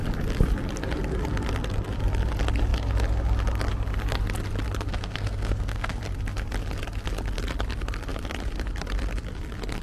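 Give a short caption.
Footsteps of someone walking in light rain, faint scattered ticks over a steady low rumble on a small camera's microphone.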